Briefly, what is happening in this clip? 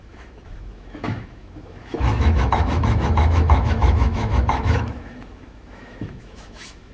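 Hand file scraping across metal vise parts clamped in a vise, in three long spells of quick back-and-forth strokes with short pauses between.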